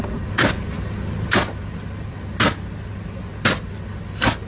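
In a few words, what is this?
nail gun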